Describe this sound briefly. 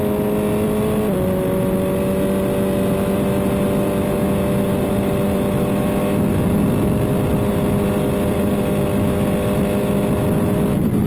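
Open-wheel single-seater race car's engine, heard onboard, running at steady high revs.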